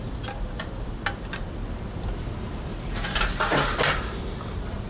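Handling sounds: a few faint clicks, then a cluster of knocks and rustling from about three seconds in, with the sharpest click about four seconds in.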